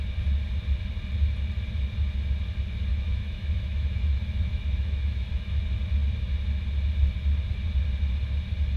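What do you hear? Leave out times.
Airbus A320 cabin noise while taxiing: the jet engines at idle heard from inside as a steady low rumble with a steady higher whine over it.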